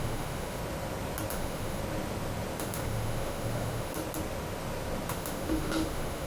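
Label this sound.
computer mouse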